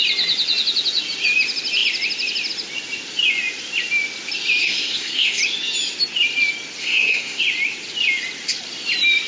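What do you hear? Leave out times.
Birds calling: a steady run of short, high chirps.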